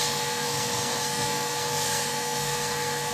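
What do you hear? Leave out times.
Kärcher HD 5/15 C pressure washer.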